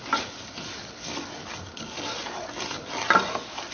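Wooden spoon stirring dry basmati rice as it toasts in melted butter in a frying pan: a scraping rustle of grains over a light sizzle, with a couple of brief louder clicks, one about a third of a second in and one near the end.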